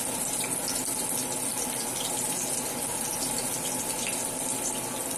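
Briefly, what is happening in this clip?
Corn and dill-leaf pakoras deep-frying in hot oil in a steel pan: a steady sizzle with scattered small crackles.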